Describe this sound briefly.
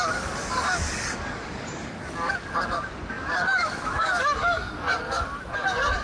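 A flock of Canada geese flying over in formation, many birds honking at once in a dense, overlapping chorus that runs on without a break.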